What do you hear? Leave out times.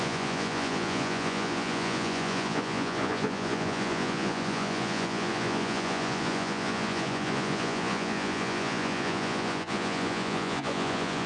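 Steady rush of muddy floodwater and rain, with the low, even hum of a JCB backhoe loader's diesel engine running under it.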